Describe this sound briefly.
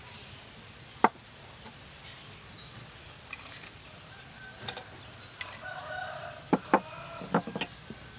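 Duck eggs being beaten with a metal spoon in a bowl.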